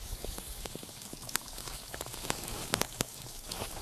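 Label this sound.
pouring water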